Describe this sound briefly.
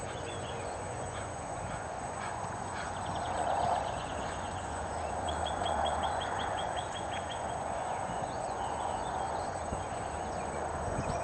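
A horse's hooves on the soft sand footing of a riding arena as it is ridden around.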